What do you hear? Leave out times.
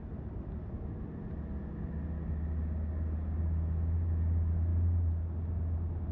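Car running on a wet road, heard from inside the cabin.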